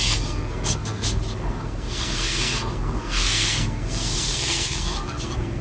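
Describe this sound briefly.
Paper rustling and sliding as a loose printed sheet and the pages of a book are moved and smoothed by hand: about five short swishes.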